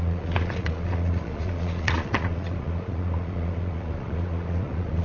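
Soft rustling and page-flicking of a paper instruction booklet being handled, a few short crinkles with the clearest a little after two seconds in, over a steady low hum.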